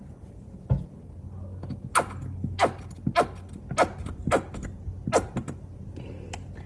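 A soft thump about half a second in, then a run of about six sharp clicks, roughly two a second.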